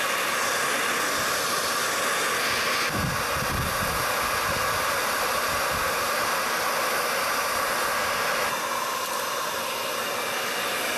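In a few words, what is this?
heat gun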